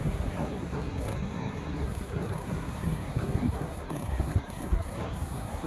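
Narrow-gauge passenger train rolling across a steel trestle: a steady low rumble of the coaches on the rails and bridge.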